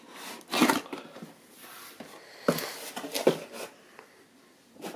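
Cardboard packaging being handled: the outer carton is slid off the display box and set down, with scraping rustles and a few sharp knocks on the wooden table. The loudest scrape comes about a second in.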